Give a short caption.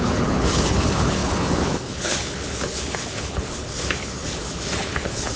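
A hand in a disposable plastic glove tossing julienned radish with chili flakes and seasoning in a plastic bowl: soft crinkling and many small wet clicks.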